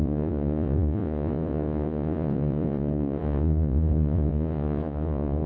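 Loud wind rushing and buffeting over the camera's microphone in flight under a paraglider, a steady low roar that rises and falls a little in gusts.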